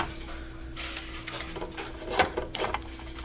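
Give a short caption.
Hand work on a single-pole light switch with a screwdriver.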